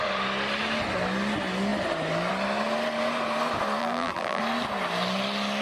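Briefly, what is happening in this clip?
Toyota Supra's engine revving up and down again and again as the car drifts, its pitch rising and falling with the throttle, over tyre noise from the slide.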